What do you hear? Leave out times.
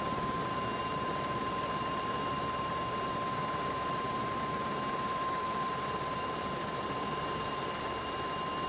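Helicopter turbine engines and rotor running steadily: a high, constant whine over a dense rushing noise.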